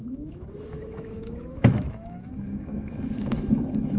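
Newport Vessels NK-180S brushless electric kayak motor spinning up with a rising whine, then running with a steady low hum as it pushes the kayak. There is a sharp knock about one and a half seconds in and another at the end.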